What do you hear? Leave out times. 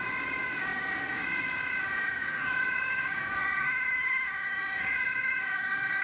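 Dutch ambulance two-tone sirens wailing, stepping back and forth between a high and a low note.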